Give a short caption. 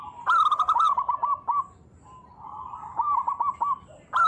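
Several zebra doves (perkutut) cooing.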